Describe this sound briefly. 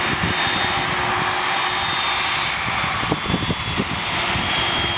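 Boeing 747's four jet engines running at taxi power as the jumbo rolls slowly past, a steady roar with a high whine and a lower hum.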